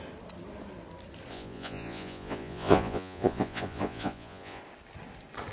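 Hands rubbing lime and marinade into raw beef in a plastic tub: wet squelches and sharp clicks, coming thick and fast from about two and a half seconds in.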